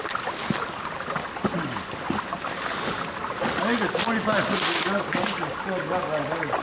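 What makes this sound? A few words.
stream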